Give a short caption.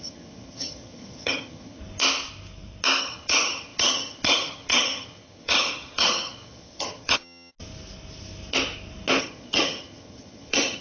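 Kitchen knife chopping into a coconut's fibrous husk to peel it.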